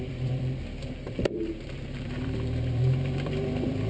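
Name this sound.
car suspension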